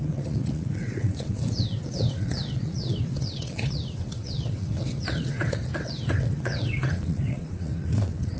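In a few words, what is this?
goat grazing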